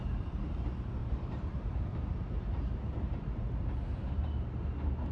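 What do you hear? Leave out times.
An R160A-1 subway train's steady rumble at an elevated station.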